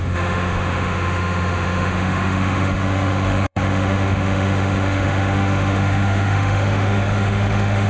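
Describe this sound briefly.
Boat engine running at a steady, constant speed, a deep even hum.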